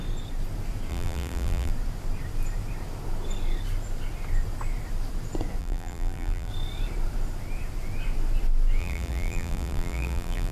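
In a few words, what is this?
bird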